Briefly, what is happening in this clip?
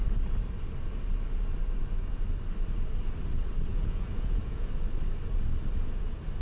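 A moving car's road noise with wind buffeting the microphone: a loud, steady low rumble.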